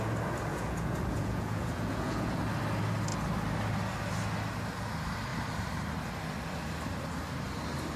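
Steady low hum and rumble of motor traffic, easing slightly about halfway through.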